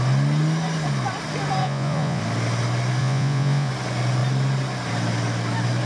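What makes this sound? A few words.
car engine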